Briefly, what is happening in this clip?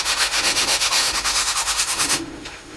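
A soapy toothbrush scrubbing a muddy plastic model car part in fast, even back-and-forth bristle strokes.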